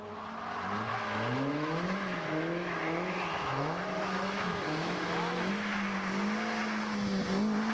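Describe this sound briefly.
BMW E30 M3 rally car's four-cylinder engine revving hard, its pitch rising and falling again and again through gear changes and throttle lifts.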